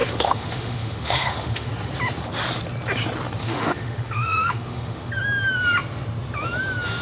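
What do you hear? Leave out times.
Boxer bitch in labour whining.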